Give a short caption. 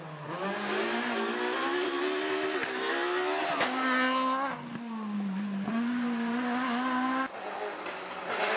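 Rally cars driven hard through a hairpin one after another: a Citroën C4 WRC, a Citroën Xsara WRC and a Peugeot 207 S2000. Their engines rev up and down in quick sweeps through the gear changes, with sudden jumps in the sound where one pass gives way to the next.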